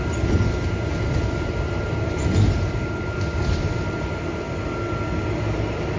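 Inside an Alexander Dennis Enviro400 diesel double-decker bus on the move: a steady low rumble of engine and road noise, with a thin steady high whine and a few light rattles about halfway through.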